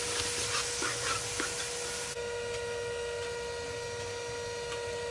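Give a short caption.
Metal spatula scraping and stirring minced pork in a steel wok.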